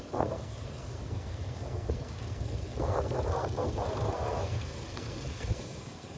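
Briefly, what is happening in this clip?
Wind buffeting the microphone of a motorcycle-mounted camera on the move, over a low rumble.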